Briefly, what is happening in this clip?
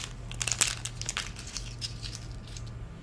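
Thin plastic packaging and a matte screen-protector film crinkling and rustling as they are handled, in irregular bursts with small clicks.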